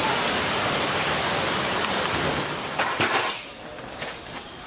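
Heavy rain pouring down, a dense steady hiss, with a few knocks near its end. About three seconds in it cuts off, leaving a quieter background with scattered light clicks.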